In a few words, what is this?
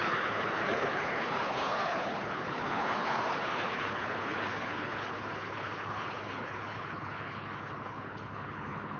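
diesel locomotive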